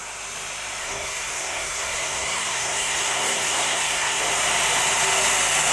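ČSD class 475.1 steam locomotive hissing steam as it rolls slowly closer, the steady hiss growing louder throughout. A brighter, louder hiss joins near the end.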